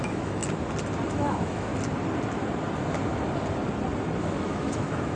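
Steady background noise with faint voices and a few light clicks.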